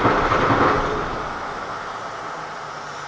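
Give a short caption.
Rebuilt MAN D2866LF six-cylinder diesel being cranked on its starter for its first start after the overhaul.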